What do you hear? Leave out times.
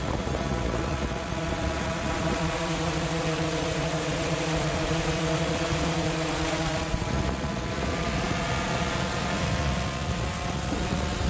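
DJI Phantom FC40 quadcopter's electric motors and propellers whining in flight, the pitch drifting up and down as the drone speeds up and slows. A thin, steady high tone runs above it.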